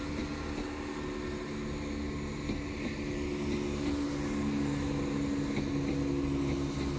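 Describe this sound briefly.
Class 168 diesel multiple unit pulling away and passing close.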